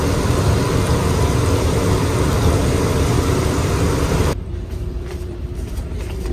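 Loud, steady rumble aboard a large car ferry. About four and a half seconds in it cuts sharply to a quieter rumble with a faint steady hum.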